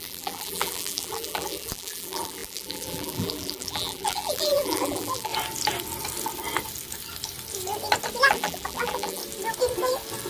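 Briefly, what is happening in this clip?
Sliced onion and garlic frying in a little oil in a nonstick pan, sizzling faintly while a utensil stirs them, with scattered clicks and scrapes of the utensil against the pan.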